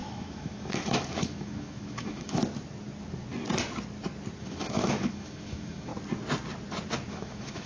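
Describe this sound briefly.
Scissors snipping and slicing through packing tape on a cardboard shipping box, with the box being handled and turned. Irregular sharp snips and knocks.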